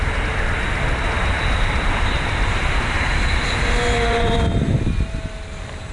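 Electric motor and propeller whine of a foamboard RC plane in flight: a thin, steady whine that slides down a little in pitch around three and a half to four and a half seconds in as the plane passes. Heavy wind noise on the microphone covers it until a bump about four and a half seconds in, after which the wind noise drops away abruptly and the whine carries on faintly.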